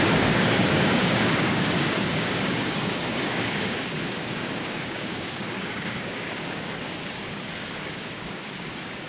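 Waterfall water rushing steadily into a pool with a cloud of spray, slowly fading away.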